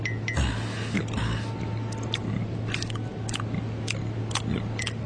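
Someone chewing a sandwich with the mouth full: wet, irregular smacking clicks about twice a second, over a steady low hum.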